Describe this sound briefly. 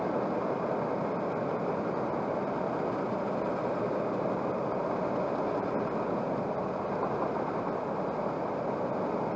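Steady road noise inside a car cruising at about 80 km/h, picked up by a dashcam's microphone.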